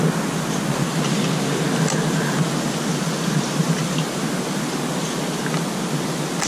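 Steady hiss of background noise, broken by two sharp clicks, one about two seconds in and a louder one near the end.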